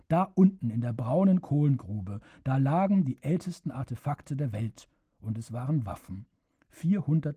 bei hoetensleben - braunkohlegruben
Produktion: Deutschlandradio Kultur/Norddeutscher Rundfunk 2009